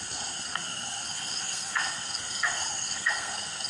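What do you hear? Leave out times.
Night outdoor sound: a steady high-pitched insect chorus.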